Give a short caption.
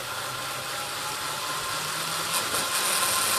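Electric motor and gears of a model Southern Railway Q1 locomotive running on a rolling road, its wheels cleaned and tender pickups renewed.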